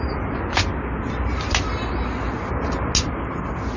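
Three short, sharp clicks from tools being handled and set down beside an old angle grinder, over a steady low background hiss.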